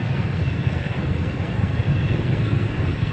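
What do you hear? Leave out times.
Steady low outdoor rumble.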